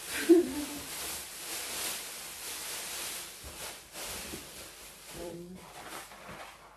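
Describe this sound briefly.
Latex balloons rubbing and squeaking against one another as they are handled and pushed into a balloon garland.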